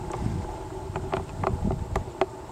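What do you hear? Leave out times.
A flying insect buzzing steadily, with irregular sharp clicks and crackles over it.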